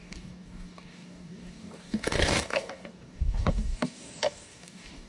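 Landing net and fish being handled on a kayak deck: a short burst of thrashing and rustling about two seconds in as the peacock bass flaps in the rubber-mesh net, then a few knocks and clicks of the net frame against the hull.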